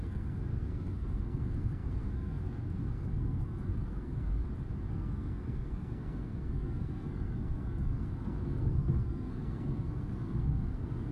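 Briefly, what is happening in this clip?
Steady low rumble of a car driving at motorway speed, heard from inside the cabin: tyre and road noise mixed with the engine.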